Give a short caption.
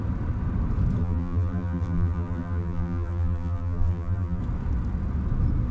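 Steady low rumble of engine and road noise inside a moving car's cabin.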